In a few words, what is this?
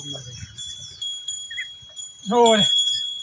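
man calling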